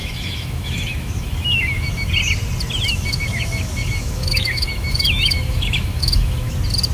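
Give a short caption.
Woodland ambience: many small birds chirping in short calls.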